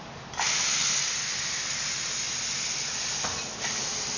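Loud, steady hiss like a jet of gas escaping, starting abruptly about half a second in, with a second sharp surge near the end.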